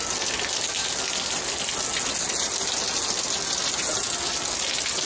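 Heavy rain falling steadily, a dense hiss of many small drop hits.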